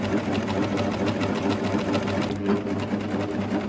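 Coverstitch machine running steadily, stitching a twin-needle hem in an even, fast rhythm over its constant motor hum.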